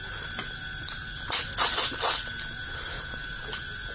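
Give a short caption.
A person chewing and smacking their lips over mouthfuls of rice and fish curry eaten by hand, close to the microphone: scattered soft mouth clicks.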